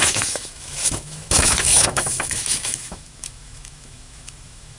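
Handling noise from a handheld camera and printed paper being shifted: irregular rustling and scraping, loudest about one and a half seconds in. After about three seconds it dies down to a faint steady hum.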